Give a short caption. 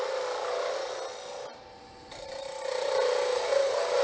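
Wood lathe turning a hardwood duck call blank while a hand-held turning tool cuts it, peeling off shavings: a steady scraping hiss over a constant hum.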